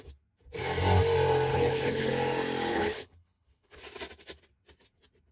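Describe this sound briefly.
Cordless drill running in two steady runs, driving into the plywood wall.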